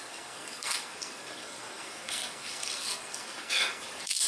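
Hands handling foam model-plane parts and tools on a wooden worktable: a few short scrapes and rubs, then a sharp knock, the loudest sound, near the end.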